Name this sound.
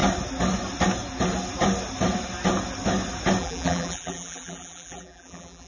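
locomotive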